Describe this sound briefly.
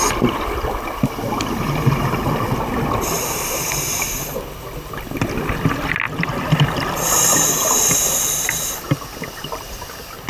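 Scuba diver breathing through a regulator underwater.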